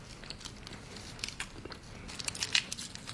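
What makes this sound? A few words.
candy wrapper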